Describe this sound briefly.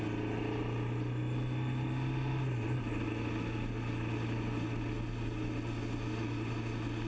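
Motorcycle engine running under way.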